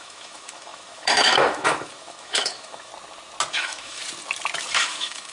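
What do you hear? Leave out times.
Metal spoon clinking and scraping in a stainless steel stockpot as tomato sauce with browned ground beef is stirred, over a light sizzle from the pot.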